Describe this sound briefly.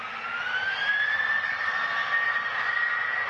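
Boeing 737-800's CFM56-7B turbofan engines spooling up to takeoff power.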